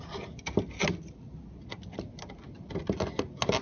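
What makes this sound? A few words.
gutter spike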